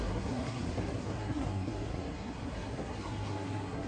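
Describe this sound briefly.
Freight train of enclosed autorack cars rolling steadily past: the continuous rumble and clatter of steel wheels on the rails, with a steady low hum underneath that swells and fades a little as the cars go by.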